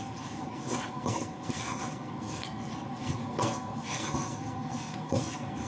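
A utensil stirring flour, cocoa and egg into dough in a stainless steel bowl: soft repeated scraping strokes, with three sharp knocks against the metal bowl.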